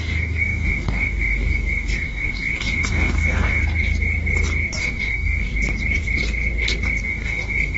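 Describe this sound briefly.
Kittens eating wet cat food from a foil tray, with small, irregular wet clicks of chewing and licking.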